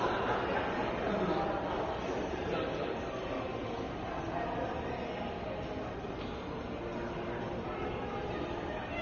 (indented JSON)
{
  "title": "St. Matthews, Louisville, KY, USA - Consuming",
  "date": "2013-11-13 15:00:00",
  "description": "Next to rides for children inside of a shopping mall. Shoppers passed by and children played nearby.\nRecorded on a Zoom H4n.",
  "latitude": "38.25",
  "longitude": "-85.61",
  "altitude": "169",
  "timezone": "America/Kentucky/Louisville"
}